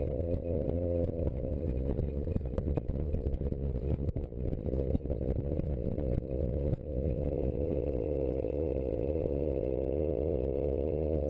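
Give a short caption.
Small sports car's engine driven hard, heard from inside the cabin.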